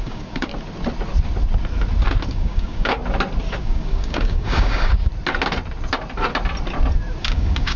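Clatter and sharp knocks of a plastic storage tote and its lid being handled and a coiled air hose being pulled out, over a steady low rumble.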